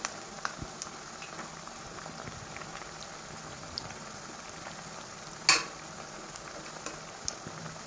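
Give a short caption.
Dal pakoras deep-frying in a metal wok of hot oil, a steady sizzle throughout.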